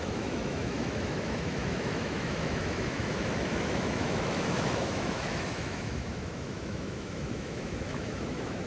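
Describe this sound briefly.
Ocean surf breaking and washing on a sandy beach in a steady rush.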